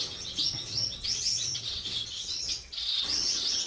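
Many caged Gouldian and Bengalese finches chirping together: a continuous chorus of short, high calls overlapping one another.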